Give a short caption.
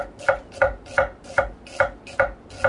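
A knife slicing a red onion on an end-grain wooden cutting board.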